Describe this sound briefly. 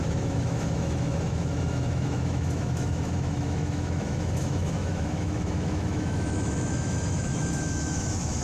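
Inside an Alexander Enviro 300 bus on a MAN chassis on the move: the diesel engine and driveline drone steadily, with the thrash and whine of a bad differential, a tone that creeps slightly higher.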